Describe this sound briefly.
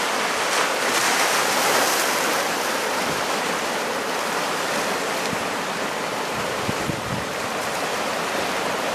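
Ocean surf of about 1.5 m breaking and washing.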